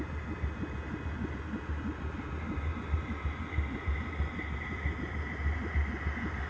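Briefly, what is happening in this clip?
Model train rolling along the track, heard from a camera car riding in the train: a steady clattering rattle of wheels over the rails with a low motor hum and frequent sharp clicks at rail joints.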